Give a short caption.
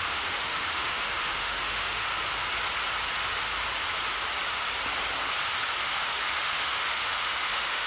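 Steady outdoor rushing noise with no bird calls.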